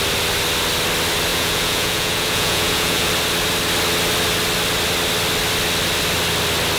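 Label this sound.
aircraft engine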